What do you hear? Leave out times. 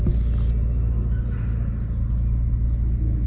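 A steady low rumble.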